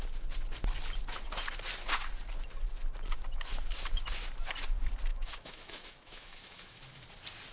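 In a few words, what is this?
brush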